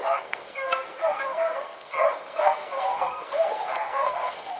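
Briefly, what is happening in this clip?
A pack of rabbit hounds baying on a running rabbit, many voices overlapping continuously.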